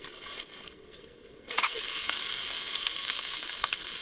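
Aluminium foil crinkling as a foil-wrapped fish fillet is handled. Then, a little under two seconds in, the packet is set on a hot stainless steel plate over a canister stove and starts sizzling steadily.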